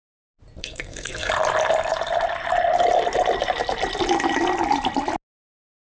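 Liquid pouring into a glass, the pitch slowly rising as it fills. It starts shortly after the beginning and cuts off suddenly about five seconds in.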